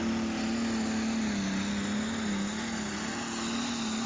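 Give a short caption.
Light limited super stock pulling tractor's diesel engine running at full throttle while dragging a weight-transfer sled.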